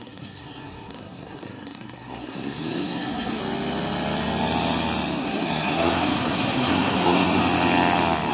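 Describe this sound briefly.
Paramotor trike engine and propeller building up from low revs, the pitch rising and falling with the throttle as the wing comes up.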